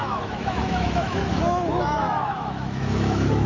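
Many voices shouting and talking over one another in a moving street crowd, with a motor vehicle's engine running underneath, most noticeable in the second half.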